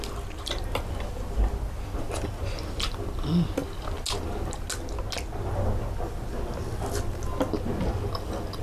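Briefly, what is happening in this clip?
Close-up chewing and biting of saucy grilled pork barbecue, with wet mouth sounds and scattered sharp smacks.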